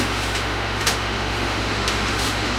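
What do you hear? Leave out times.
Steady mechanical hum in the room, with a few light clicks and knocks of small objects being picked up and set down.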